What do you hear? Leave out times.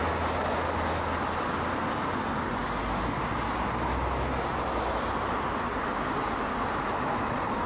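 Road traffic.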